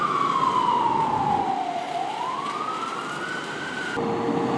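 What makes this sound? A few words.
siren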